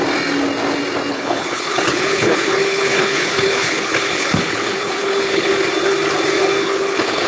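Stick vacuum cleaner running steadily, its hum stepping up a little in pitch about two seconds in. A few light knocks sound over it, the sharpest about four and a half seconds in.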